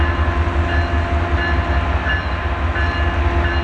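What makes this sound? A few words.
diesel locomotive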